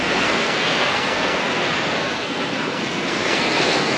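Sea surf washing steadily onto a sandy beach, with some wind on the microphone.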